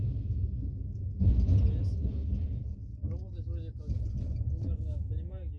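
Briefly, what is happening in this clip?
Passenger train running, with a steady low rumble of wheels on the rails and people's voices over it.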